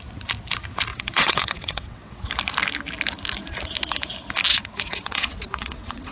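Foil snack packet crinkling and crackling as a young macaque grips it and bites at it, in irregular sharp crackles, the loudest about a second in.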